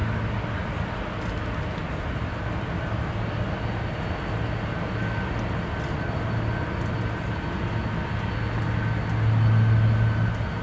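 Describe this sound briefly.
Jet aircraft engine noise: a steady rumble with a thin, steady high whine, and a low hum that swells and fades several times.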